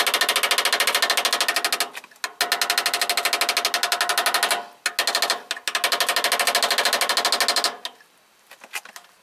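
Small steel hammer tapping rapidly and lightly on the edge of a brass ferrule fitted over a wooden tool handle, peening it over to form a crown tight against the wood. The taps come in three fast runs of roughly ten a second with short pauses between, then a few faint taps near the end.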